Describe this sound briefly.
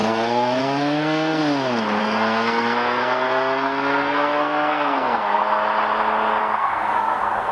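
BMW 330i E90's straight-six through an Eisenmann sport exhaust.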